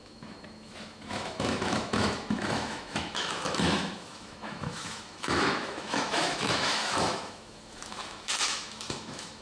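Cardboard shipping box being opened: packing tape slit and pulled, then the stiff flaps folded back with crackling and rustling of cardboard. A sharp snap stands out a little past halfway.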